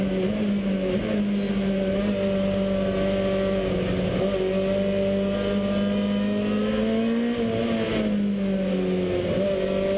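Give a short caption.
Touring race car engines heard from inside the cockpit at racing speed.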